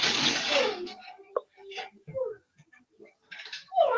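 A burst of rustling or handling noise lasting about a second, then faint scattered voices and a single sharp click, heard over a video call.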